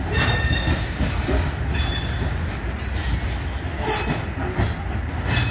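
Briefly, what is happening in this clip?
Freight train of covered hopper cars rolling slowly past close by: a steady low rumble of steel wheels on rail.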